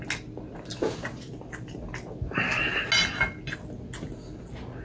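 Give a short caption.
Soft chewing and mouth sounds of someone eating French toast, with scattered light clicks.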